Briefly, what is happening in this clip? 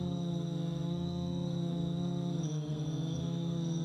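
Quadcopter's electric motors and propellers running close to the microphone: a loud steady drone with a high whine above it, the pitch wavering slightly up and down as the motors change speed.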